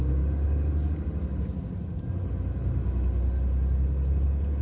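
Steady low rumble of a moving road vehicle's engine and tyres, heard from inside the vehicle.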